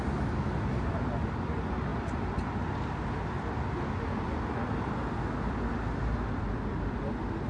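City street ambience: a steady hum of road traffic with indistinct chatter of passers-by.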